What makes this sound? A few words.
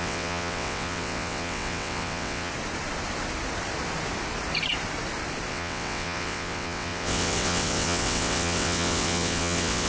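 floodwater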